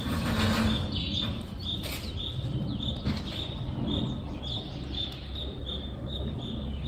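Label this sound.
chirping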